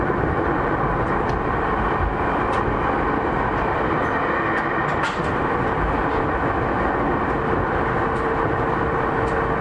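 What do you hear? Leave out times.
JR East E231-3000 series electric train with Mitsubishi IGBT-VVVF drive, running steadily along the track: a continuous rumble of wheels on rail with a few sharp clicks.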